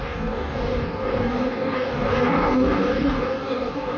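Honeybees buzzing in a steady hum that swells louder past the middle and then eases off.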